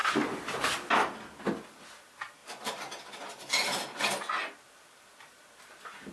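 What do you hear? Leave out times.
Metal cutlery and dishes clinking and clattering in irregular sharp knocks, scrapes and clicks.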